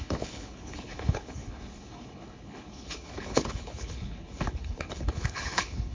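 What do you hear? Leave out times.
Small cardboard box handled and turned over in the hands: rubbing and scraping of fingers on cardboard, with scattered light knocks and clicks.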